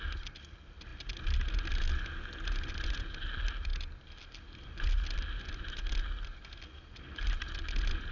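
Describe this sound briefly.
Mountain bike riding fast down a dirt jump line, heard from a camera mounted on its handlebars: tyres on packed dirt, the bike rattling, and a high buzz that comes and goes in stretches. Wind on the microphone gives repeated low rumbling surges, with scattered sharp knocks from the bumps.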